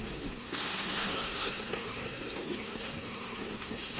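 Bitter gourd and egg fritter mixture sizzling and bubbling as it deep-fries in hot oil in a metal pan. The sizzle grows louder for about a second near the start, and again near the end as a fresh portion of the mixture is dropped into the oil.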